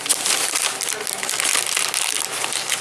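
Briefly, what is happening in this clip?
Grey plastic mailer bag crinkling and rustling in irregular crackles as it is pulled and torn open by hand.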